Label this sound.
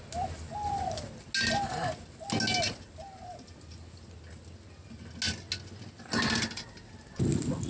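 eggs and pan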